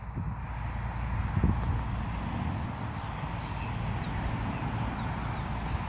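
Steady outdoor background hiss, with one soft low thump about one and a half seconds in and a few faint, short, high bird chirps in the last couple of seconds.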